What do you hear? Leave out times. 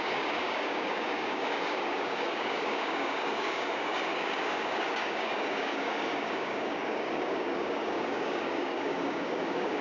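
Kawasaki R68A subway car running at speed, heard from inside.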